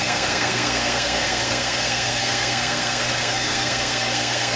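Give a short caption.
Samsung Squall Jr. WD136 front-loading washer-dryer filling for its first rinse: water runs steadily into the drum over a constant low machine hum.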